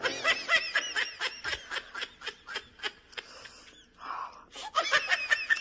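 High-pitched giggling, a quick run of short laughs about four or five a second, breaking off briefly past the middle and starting again near the end.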